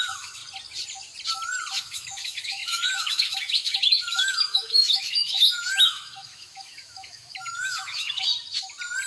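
Forest birds calling together. One bird's call repeats about once a second, over a fast steady pip and busy high chirping and squawking.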